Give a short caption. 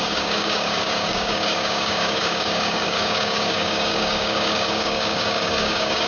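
Wilesco D405 Old Smoky toy steam tractor's live-steam engine running fast, a steady rapid chuffing of exhaust steam mixed with the clatter of its spinning flywheel and gears.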